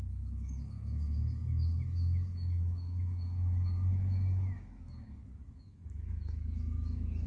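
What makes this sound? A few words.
bird chicks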